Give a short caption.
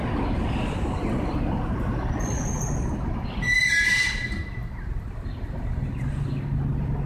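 City street traffic noise, a steady rumble of passing vehicles.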